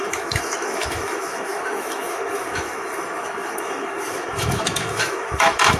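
Low room noise with faint handling of raw potatoes on a plastic plate, and one brief, sharper sound near the end.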